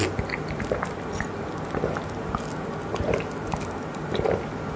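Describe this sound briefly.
A person drinking iced black tea from a small glass.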